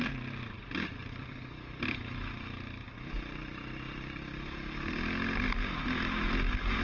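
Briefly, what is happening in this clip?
Sport quad (ATV) engine revving up and down while riding a dirt track.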